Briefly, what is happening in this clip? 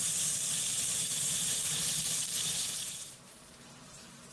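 Hanwoo beef tenderloin steak sizzling loudly in a hot cast-iron pan as it is turned with tongs.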